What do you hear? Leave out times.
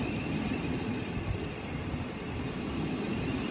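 Thameslink Class 700 electric multiple unit pulling out of the platform. Its traction equipment gives a steady high-pitched whine of several tones over the low rumble of wheels on the rails, and the sound swells louder as the carriages pass.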